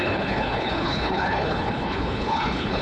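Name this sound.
ambient noise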